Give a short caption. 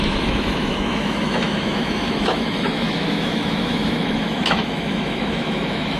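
JCB 3DX backhoe loader's diesel engine running steadily while the backhoe digs soil and loads it into a tractor trolley, with a few sharp knocks along the way.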